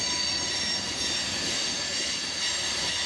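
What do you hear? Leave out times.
Loaded covered hopper cars of a freight train rolling slowly past on a curve with a steady rumble and clatter.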